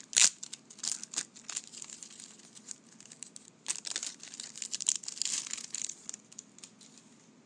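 The crimped plastic wrapper of a 1990 Score football card pack crinkling and tearing as it is opened by hand. The crackles come in irregular bursts, the sharpest about half a second in and a longer stretch of crinkling just past the middle.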